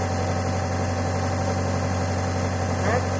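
Hitachi excavator's diesel engine running steadily, a constant low drone heard from inside the operator's cab.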